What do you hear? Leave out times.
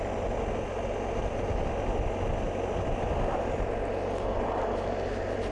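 On-board riding noise from a BMW R 1250 GS Adventure: its boxer-twin engine mixed with wind rush, steady at around 35 mph.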